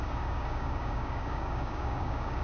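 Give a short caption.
Steady low rumble of background noise, even throughout, with no distinct events.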